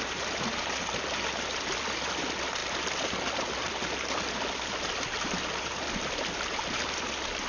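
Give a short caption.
Shallow river water rushing steadily over rocks in small rapids, close to the microphone.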